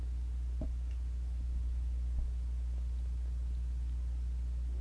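Steady low hum with a couple of faint clicks from a ratchet wrench loosening a motorcycle frame bolt, one about a second in and a small knock a little after two seconds.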